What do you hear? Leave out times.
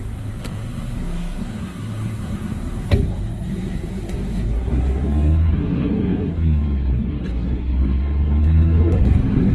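Iveco Daily minibus's 3.0-litre diesel engine heard from inside the cabin, accelerating hard with the pitch rising and dropping through several gear changes.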